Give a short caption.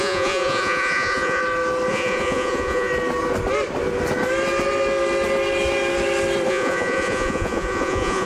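Steam whistle of the train's K-28 locomotive 473, heard from the caboose at the rear.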